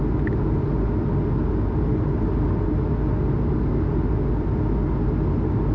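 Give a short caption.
Cabin noise of an Airbus A220 at cruise, heard from a window seat beside the wing and its Pratt & Whitney PW1500G geared turbofan. A steady, unchanging low rumble of engine and airflow, with a faint constant hum above it.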